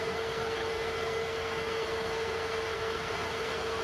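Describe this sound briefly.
Claas Lexion 760 combine harvester running steadily while unloading rice through its unloading auger.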